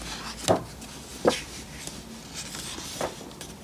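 Paper pages of a picture book being turned and handled: three brief, faint paper rustles and taps.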